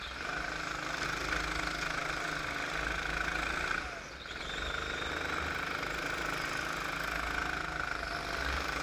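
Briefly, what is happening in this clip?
Onboard sound of a racing go-kart's engine running hard through a lap, its pitch rising and falling as the driver accelerates and lifts off for corners.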